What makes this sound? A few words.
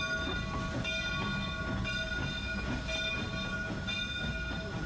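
locomotive bell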